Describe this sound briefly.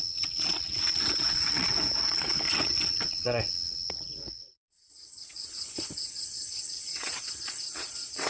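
A steady, high-pitched insect drone with scattered light ticks and rustles.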